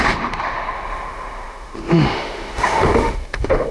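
Handgun shots fired from inside a pickup truck's cab through the open window. A quick string of shots comes at the start and another few about three seconds in, each with a reverberant tail.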